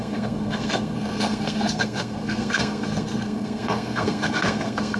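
Cardstock papercraft pieces being handled and fitted together: light rustling, rubbing and scattered small taps, a few sharper ones, over a steady low hum.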